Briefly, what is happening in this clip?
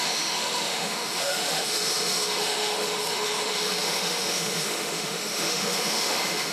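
Boxford lathe running while a twist drill fed from the tailstock drills into a bar spinning in the chuck, with a steady machine hum.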